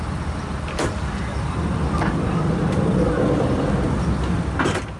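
Loaded BEDSLIDE truck-bed cargo slide being pushed in on its rollers, a steady low rumble, with a sharp click about half a second in and another near the end.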